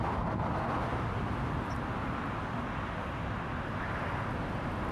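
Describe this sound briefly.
Union Pacific double-stack container freight train rolling past at a distance.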